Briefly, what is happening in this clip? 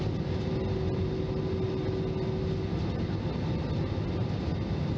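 Steady cabin noise of an Airbus A320-family jetliner on descent: a constant rush of air and jet engine drone.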